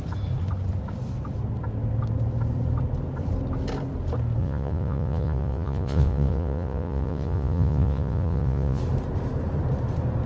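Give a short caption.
Car cabin noise while driving: a steady low rumble of engine and road.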